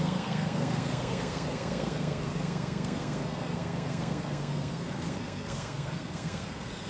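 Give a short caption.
A passing motor vehicle's engine.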